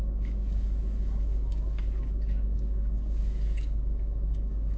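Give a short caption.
A car engine idling with a steady low rumble heard from inside the cabin, under quiet chewing and faint scattered clicks of chopsticks on a plastic sushi tray.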